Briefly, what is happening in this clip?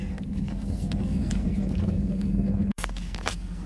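Truck driving along a dirt trail.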